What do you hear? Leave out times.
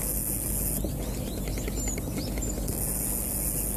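Wild birds chirping faintly, short high calls scattered through a steady outdoor background of low rumble and hiss.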